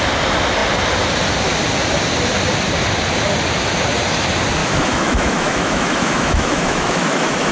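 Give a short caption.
Steady rushing water of a mountain stream and its waterfalls, a broad even hiss.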